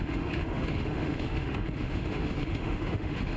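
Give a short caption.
Steady rush of wind and road noise buffeting a handlebar-mounted camera on a moving road bike.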